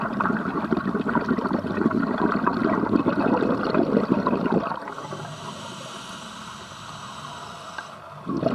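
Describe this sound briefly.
Scuba diver breathing through a regulator, heard underwater.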